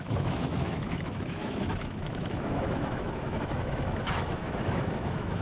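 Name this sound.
canoe paddle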